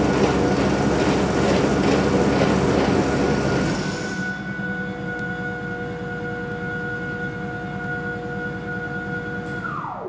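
Toro 60V e26 HA electric two-stage snowblower running with no load, its motor driving the auger and impeller. A loud, rattly running sound drops away about three and a half seconds in, leaving a steady electric whine. Near the end the whine falls in pitch as the machine is shut off and spins down to a stop.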